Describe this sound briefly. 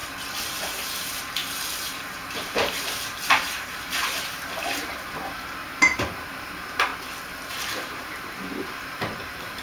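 Household background noise: a steady hiss with scattered sharp clinks and knocks, about a dozen spread across the stretch. These are the kind of domestic kitchen sounds a cat turns its head toward.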